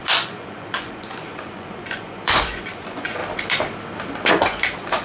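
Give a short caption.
A 3D-printed plastic quick release plate being pushed and clicked into the clamp of a Sony VCT-R620 tripod head: a string of sharp, irregular plastic clicks and knocks.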